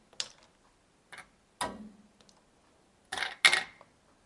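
Ice cubes being added to a glass of iced tea: a few scattered clinks, with two louder clinks about three and a half seconds in.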